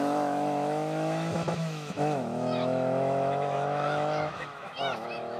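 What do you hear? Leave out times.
Rally car engines at full throttle.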